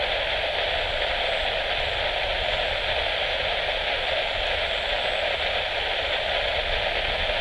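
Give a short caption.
Air-traffic-control radio static: a steady hiss through the airband receiver's speaker with no voice on the frequency.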